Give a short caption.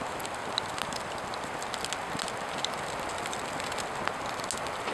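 Log campfire burning with a soft steady hiss and scattered sharp crackles and pops.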